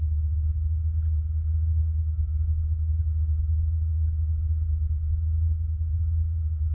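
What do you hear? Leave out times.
Jeep's engine running steadily while driving on a gravel track, heard from inside the cab as a deep, constant rumble.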